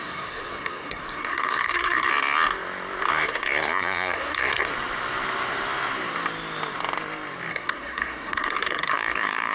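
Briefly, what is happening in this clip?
Yamaha WR250F four-stroke single-cylinder dirt bike engine revving up and falling back repeatedly as it is ridden hard round a motocross track, heard from the rider's own action camera.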